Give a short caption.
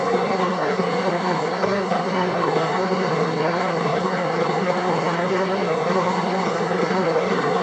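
Horizontal boring mill running steadily, its rotating head turning down the worn front journal of a gearbox input shaft so a sleeve can be pressed on. It is a steady machine hum with several steady tones.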